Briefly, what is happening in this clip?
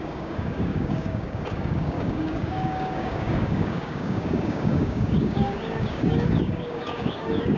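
Outdoor street ambience.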